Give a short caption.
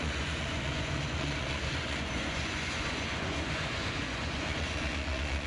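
CN diesel yard locomotives and their slug units rolling slowly past, the locomotive engines giving a steady low drone over the rumble and clatter of wheels on the rails.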